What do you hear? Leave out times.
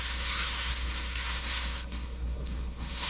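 Hands rubbing and spreading flour across a countertop: soft, uneven swishing over a steady low hum.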